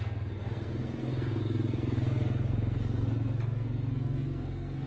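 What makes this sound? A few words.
vehicle engine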